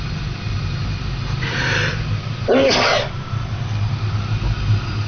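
A person sneezes once, about three seconds in, after a short breathy intake, over a steady low hum.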